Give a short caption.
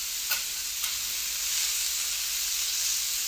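Food sizzling steadily on a hot teppanyaki griddle, with a few light clicks and taps here and there.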